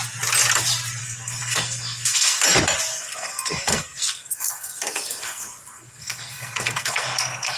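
Scattered metallic clicks, clinks and knocks from hands and tools handling engine drive belts and pulleys, over a steady low hum that drops out about two seconds in and returns near the end.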